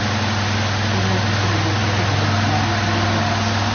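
Electric standing fans running: a steady low hum over an even rush of air.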